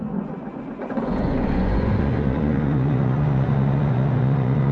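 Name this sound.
diesel engine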